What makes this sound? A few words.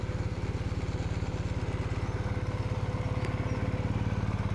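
motorcycle engine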